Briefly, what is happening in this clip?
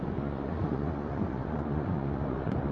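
Steady rushing noise.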